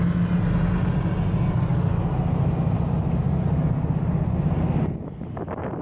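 Steady road and engine noise inside a car cabin at highway speed, with a strong low hum. About four and a half seconds in it drops and gives way to wind gusting on the microphone.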